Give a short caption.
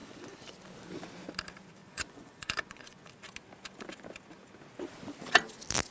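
Hand screwdriver driving two sheet-metal screws to fasten a throttle-linkage swivel mount.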